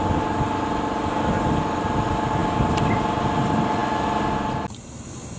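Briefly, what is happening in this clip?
Steady hiss with a faint high whine from a small steam locomotive being lit up and raising steam.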